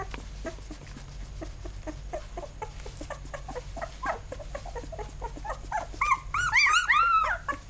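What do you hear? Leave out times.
Eight-day-old Labrador retriever puppies whimpering and squeaking: short, high-pitched cries that come in several bunches, with quieter stretches between.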